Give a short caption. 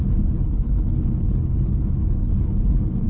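Car driving at a steady pace on a town road: a steady low rumble of engine and tyre noise.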